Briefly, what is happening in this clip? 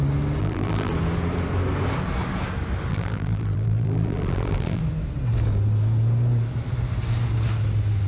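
Opel Astra OPC's 2.0-litre petrol engine through its loud aftermarket sports exhaust, heard from inside the cabin while driving.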